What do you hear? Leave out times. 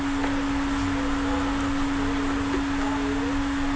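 A faint steady hum at a single pitch.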